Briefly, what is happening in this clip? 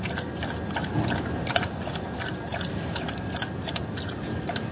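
Dog lapping milk from a bowl: a run of small, irregular wet clicks.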